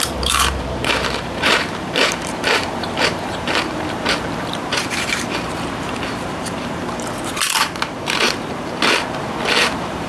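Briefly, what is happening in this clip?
Lay's Kettle Cooked Lattice Cut potato chips being bitten and chewed.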